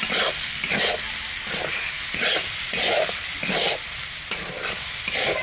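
Long metal spatula scraping and stirring red lentils, green chillies and onions as they fry in a hot metal karahi: repeated scrapes against the pan, roughly two a second, over a low sizzle. This is the lentils being fried with the spiced vegetables for khichuri.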